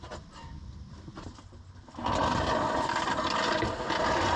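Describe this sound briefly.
Intermittent handling and work noise: scraping, rustling and a few sharp knocks.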